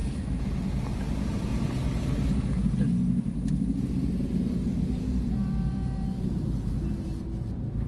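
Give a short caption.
Engine and road noise heard from inside a moving vehicle in slow traffic: a steady low rumble.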